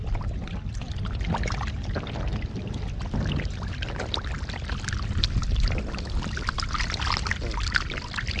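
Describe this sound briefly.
Shallow water splashing, sloshing and trickling in irregular small splashes.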